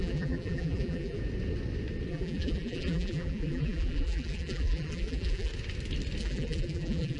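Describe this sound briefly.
Steady low drone of a fishing boat's engine, mixed with the hiss and splash of water sprayed out over the side along the hull.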